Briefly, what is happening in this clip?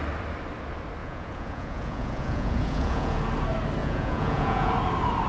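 An emergency-vehicle siren wailing over a low rumble.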